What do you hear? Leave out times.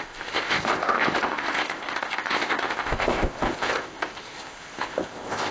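Empty metal wheelbarrow rattling and clattering as it is wheeled over uneven stone slabs: a quick, irregular run of clicks and knocks.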